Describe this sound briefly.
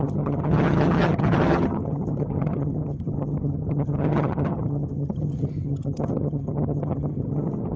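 Wind buffeting the microphone in swells, over the swish and crunch of footsteps wading through long dry grass.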